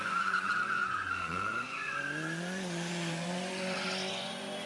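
Car tyres squealing in a burnout or drift over the car's engine revving hard. The squeal is strongest in the first two seconds, then the engine note dips and climbs again about two seconds in and holds high.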